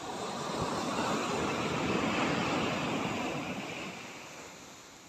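Ocean surf: the rush of a breaking wave swells up over about two seconds, then fades away again over a steady background hiss.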